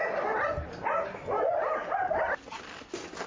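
Several kennelled dogs barking and yelping over one another in high, bending calls, cutting off abruptly about two and a half seconds in. After that come only faint scattered ticks and steps.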